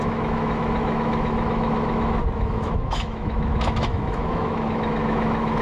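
Massey Ferguson 4610M tractor engine running steadily while the tractor's hydraulics swing open the arms of a three-point bale unroller. A few short clicks come through about midway.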